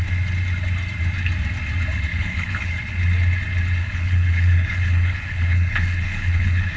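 Boat motor running steadily with a deep, even drone.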